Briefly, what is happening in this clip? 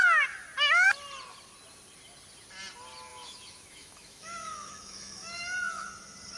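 Indian peafowl (peacock) calling: three loud, wailing calls, each rising and falling in pitch.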